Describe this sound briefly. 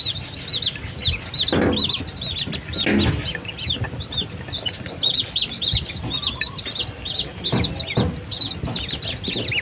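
A brood of newly hatched ducklings peeping without pause, many short, high, falling calls overlapping.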